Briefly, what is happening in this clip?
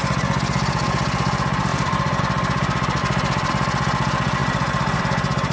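Walk-behind tractor's small engine running steadily at an even speed.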